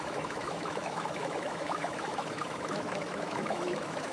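Shallow, partly frozen mountain stream running over rocks: a steady rush of water with many small gurgles and trickles.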